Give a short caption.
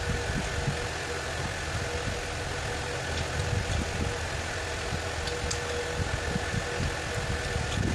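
Close-up eating sounds: fingers picking through fish curry on a metal plate, a few small clicks, and chewing. Under them runs a steady mechanical hum.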